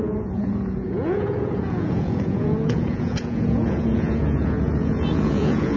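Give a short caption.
Motorcycles, sport bikes among them, riding past one after another.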